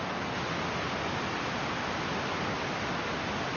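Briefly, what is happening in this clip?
Water pouring through a river dam, a loud, steady, unbroken rush.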